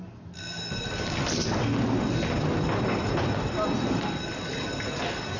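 An electric school bell ringing steadily over the chatter of a crowd of pupils; both start suddenly about half a second in.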